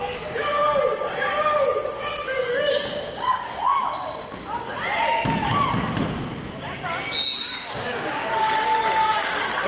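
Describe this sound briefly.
Basketball being dribbled on a hardwood gym floor.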